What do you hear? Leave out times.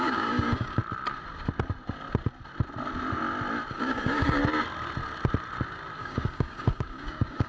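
Off-road dirt bike engine revving up and down over and over as it is ridden along a rough trail, with frequent knocks and rattles.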